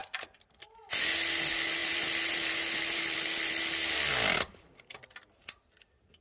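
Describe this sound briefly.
Handheld power tool motor, like a cordless drill or electric ratchet, running in five bursts.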